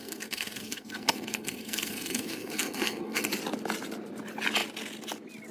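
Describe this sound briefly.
Gloved hands scattering granular fertilizer over compost in a plastic tub and working it through by hand: a continuous dry rustling and crackling, dotted with many small ticks.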